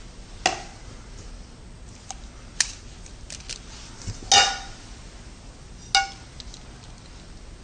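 Tableware being handled: a metal fork and a china plate clinking four times, the loudest and most ringing clink a little past halfway.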